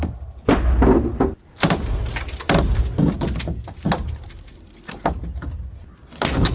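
Old roof decking being torn out by hand: irregular sharp knocks of a tool on wood, with scraping and creaking as boards are pried loose.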